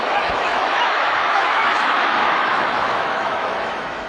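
Arena crowd cheering and shouting during a sumo bout, a dense roar of many voices that swells loudest about two seconds in and fades toward the end.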